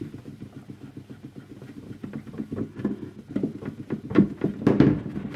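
A polishing pad rubbing plastic polish into the Astor BPJ radio's clear plastic dial lens in quick circular strokes. It makes an uneven scrubbing sound, with a few louder swipes a little past the middle.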